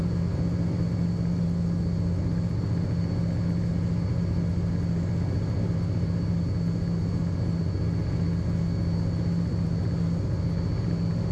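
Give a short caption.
Diesel-electric banking locomotive's engine running at a steady, even drone, heard from on board, with a thin steady high whine above it.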